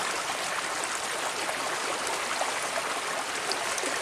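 Shallow water running steadily through a narrow ditch, an even rushing trickle.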